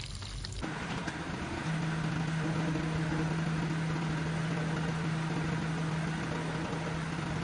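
Briefly, water from a hose splashing on a wooden slab. Then a crane truck's engine running steadily to power its truck-mounted UNIC hydraulic crane as it hoists a stack of wooden slabs, with a steady hum setting in about one and a half seconds in.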